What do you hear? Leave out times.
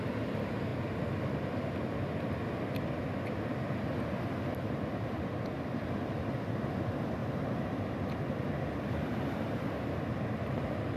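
Floodwater of the Ewaso Nyiro River running high and fast in a steady roar, the river in spate after heavy El Niño rains.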